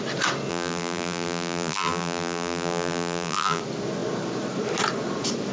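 Fingers poking and pressing into thick white slime in a plastic tub, each poke giving a short, sharp pop. There are four pops about a second and a half apart, the last two doubled.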